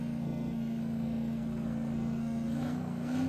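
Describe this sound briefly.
Freshly overhauled 454 cubic-inch (7.4 L) big-block V8 marine engine running at a steady idle.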